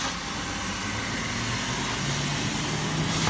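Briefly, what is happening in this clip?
Hypertherm 65 A CNC plasma cutter torch cutting steel sheet: a steady, loud hiss from the plasma arc and its air jet, broken by short sharp crackles.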